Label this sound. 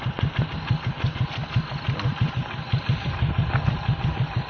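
engine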